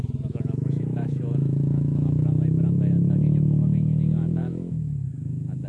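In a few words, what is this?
motorcycle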